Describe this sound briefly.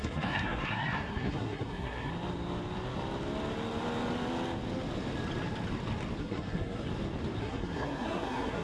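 Porsche sports car engine pulling hard at high revs, its pitch climbing and dropping again and again as the car accelerates and brakes between cones. Tires squeal in short bursts through the hard corners.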